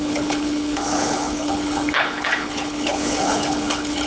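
Wire whisk stirring an egg mixture in a ceramic bowl: soft scraping with scattered light clicks of the wires against the bowl, the sharpest about two seconds in. A faint steady hum runs underneath.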